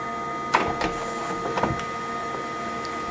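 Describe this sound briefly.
HP LaserJet 1200 laser printer running a print job.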